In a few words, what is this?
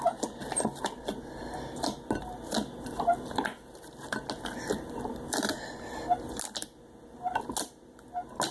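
slime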